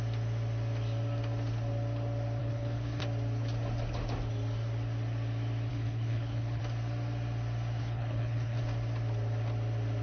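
Hyundai excavator's diesel engine running steadily at a constant pitch while it digs, with a sharp click about three seconds in and a brief crunching rattle just after.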